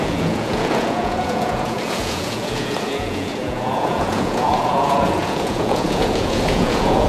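A tunnel boring machine's cutterhead grinding through a concrete portal wall at breakthrough: a steady, noisy rush of cutting, falling debris and water.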